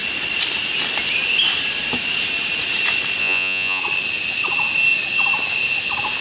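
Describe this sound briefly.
Forest insects, crickets or cicadas, droning steadily at a high pitch.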